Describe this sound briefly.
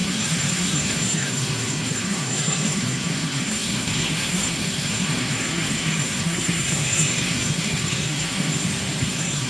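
Steady aircraft engine noise.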